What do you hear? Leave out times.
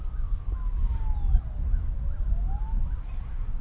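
An emergency-vehicle siren sounds faintly. It first wails in slow rises and falls.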